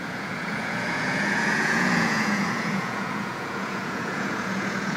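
A vehicle passing by: a whoosh that swells to its loudest about two seconds in, then fades to a steady background.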